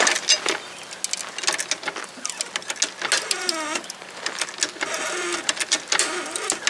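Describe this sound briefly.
Outdoor ambience: insects buzzing and birds calling, with many scattered light clicks and clinks.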